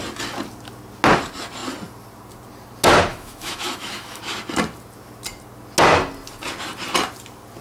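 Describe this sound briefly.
Meat cleaver chopping a raw chicken through meat and bone onto a plastic cutting board.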